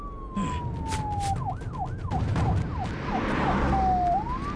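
Siren sounding: a slow falling wail, then fast rising-and-falling yelps, a short held tone and a rising sweep about four seconds in, then more quick yelps, over a low rumble.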